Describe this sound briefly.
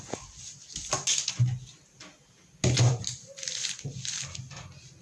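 Crinkled brown pattern paper rustling as it is handled and a ruler is laid across it, in irregular scrapes and rustles.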